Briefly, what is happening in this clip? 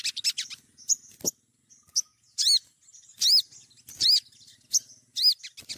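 Female olive-backed sunbird calling for a male.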